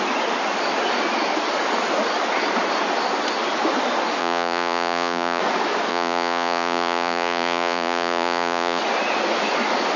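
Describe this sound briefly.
Steady rushing of flowing river water over rocks, with birds calling.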